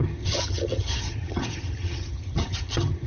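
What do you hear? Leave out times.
Raw chicken pieces being pressed and turned by hand in a dry flour coating mix: soft rubbing and rustling with irregular light thumps and clicks.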